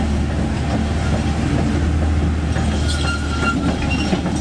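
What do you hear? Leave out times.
Komatsu PC130F crawler excavator travelling on its steel tracks over asphalt: a steady low diesel engine drone under the rapid clanking and clicking of the track shoes, with a few short squeals from the tracks.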